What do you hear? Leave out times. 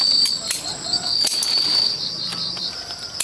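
Insects trilling, a high continuous buzz that pulses in quick beads, with a few sharp clicks and rustles from fruit and branches being handled.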